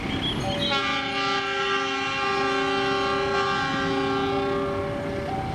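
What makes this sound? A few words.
train horn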